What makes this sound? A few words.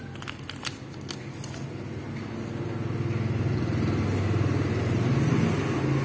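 plastic packet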